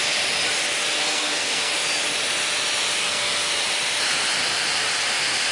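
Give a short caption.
Angle grinder with an Osborn wire wheel running steadily against a cast iron casting, a continuous high scratchy hiss as the wheel scrubs off old paint.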